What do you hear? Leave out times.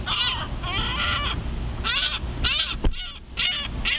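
Gulls calling, a run of about eight short, high calls in quick succession over a low rumble of wind on the microphone.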